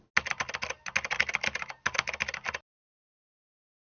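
Rapid computer-keyboard typing, a quick run of key clicks in three bursts over about two and a half seconds, cutting off suddenly.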